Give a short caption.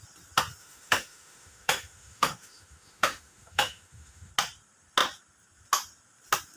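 Machete chopping into a wooden pole.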